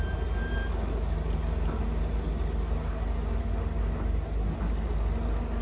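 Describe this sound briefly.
Heavy diesel engines of a Kobelco SK250 excavator and Howo dump trucks running steadily under load, a deep, constant rumble.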